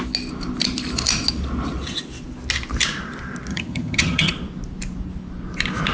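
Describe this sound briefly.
Light metallic clicks and rattles from a hand rivnut setting tool as a rivnut is handled and threaded onto its mandrel.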